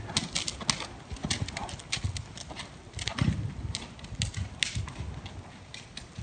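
Horse's hoofbeats on the sand footing of an indoor arena as it goes over ground poles, a quick irregular patter of thuds and clicks that grows fainter near the end.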